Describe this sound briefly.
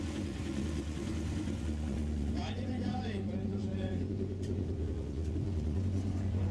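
Peugeot 306 Maxi hill-climb car's engine idling steadily, with a few short blips of the throttle.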